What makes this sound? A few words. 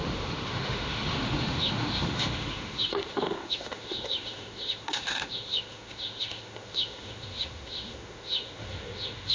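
bird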